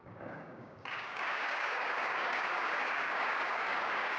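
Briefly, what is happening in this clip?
Spectators applauding a won point in a tennis hall.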